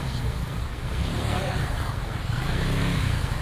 Ln., Sanmin Rd., Changhua City - in the traditional market
Walking in the traditional market